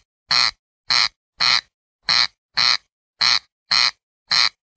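Corncrake calling its rasping two-part crex-crex, about ten short rasps in paired strokes repeated at a steady pace.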